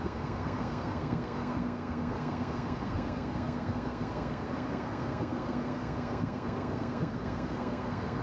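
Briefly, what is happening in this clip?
Distant fireworks shells bursting in scattered sharp booms.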